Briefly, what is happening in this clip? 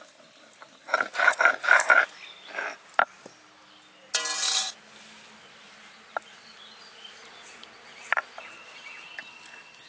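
Dried red chillies being crushed on a shil-nora.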